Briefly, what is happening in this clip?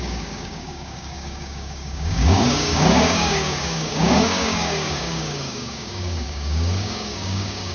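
Fiat Coupe 20v's five-cylinder engine idling and being blipped several times, the revs rising and falling back.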